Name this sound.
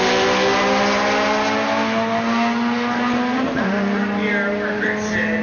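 race car engine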